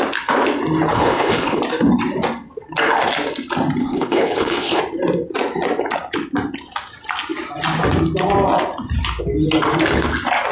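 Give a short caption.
Two people eating panipuri (golgappa): crisp hollow puris cracked open with the fingers, filled from bowls of spiced water and crunched and slurped in quick succession, with many sharp clicks and wet splashes of liquid.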